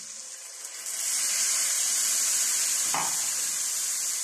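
Water poured into a hot pan of vermicelli browned in ghee, sizzling with a loud, steady hiss that swells about a second in. A brief knock about three seconds in.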